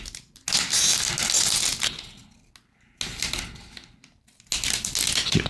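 Foil wrapper of a Topps Update Series baseball card pack being torn open and peeled back, crinkling in three bursts: about half a second in, midway through, and near the end.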